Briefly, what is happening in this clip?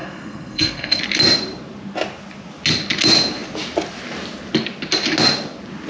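Small steel spiral gears of a Wavetrac limited-slip differential clinking as they are set down on and picked up from a stainless steel workbench, about eight sharp metallic clicks with a short ring.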